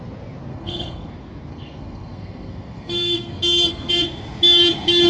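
A vehicle horn honking: one short faint toot about a second in, then five loud honks in quick succession starting about three seconds in, the last held longest.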